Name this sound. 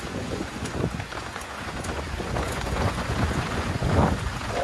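rain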